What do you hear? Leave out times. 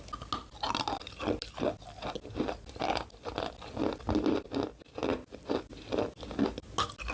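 Close-miked biting and chewing of chalk.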